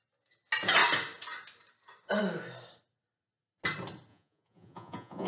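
Metal parts of a ceiling fan clinking and rattling in short irregular bursts as the fan is held up and fitted to its ceiling mounting bracket, with a sharp knock about three and a half seconds in.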